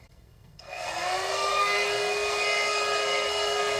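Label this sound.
die grinder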